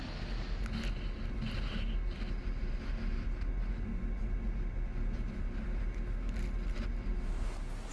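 Strong wind buffeting the microphone in a heavy low rumble, with waves and spray breaking over a ship's deck in rough seas and a few sharp knocks. Near the end it drops to a softer wash of surf.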